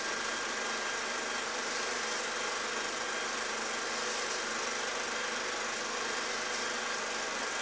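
Steady hum and hiss with a few constant tones, unchanging throughout, with no separate clicks or stitching rhythm.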